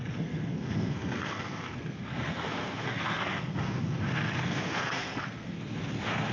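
Skis hissing over snow in repeated turns, a swish about every second, with wind rumbling on the microphone.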